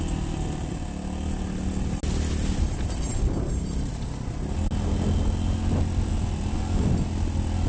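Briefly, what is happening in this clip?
Dirt bike engine running steadily as the bike rides a gravel fire road at about 20 mph, heard from a helmet-mounted camera.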